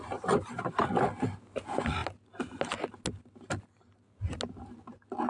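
Irregular rustling, taps and light knocks of diapers being handled and pulled from a wooden shelf, with a quieter gap a little past halfway.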